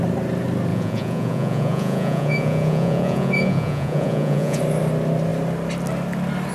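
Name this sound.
vehicle engine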